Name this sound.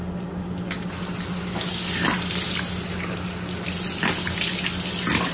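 water tap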